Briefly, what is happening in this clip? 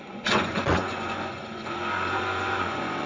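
Stadium Super Truck V8 race engine at high revs, its pitch climbing and dropping back through gear changes and lifts, heard from a camera mounted on the truck's bumper. Several sharp knocks break through.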